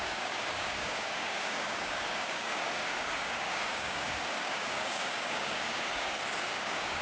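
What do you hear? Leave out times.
Mountain stream rushing, a steady hiss of moving water, with a few soft low thumps scattered through it.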